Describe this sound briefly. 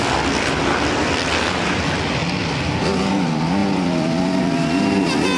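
Dirt bike engines of an enduro race, revving up and down as riders work the throttle through the track's obstacles.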